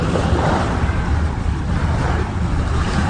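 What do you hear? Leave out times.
Small waves washing onto a sandy shore, with wind rumbling on the microphone.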